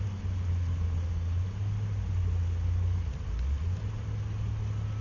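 Steady low mechanical drone, like an engine or motor running, that dips briefly about three and a half seconds in.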